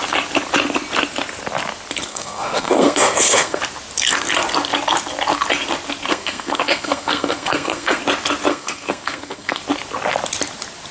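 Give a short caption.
Close-miked eating sounds of seafood aglio e olio pasta.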